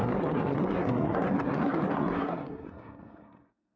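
Wind buffeting the microphone of a camera filming from a moving vehicle, with road noise, fading out near the end.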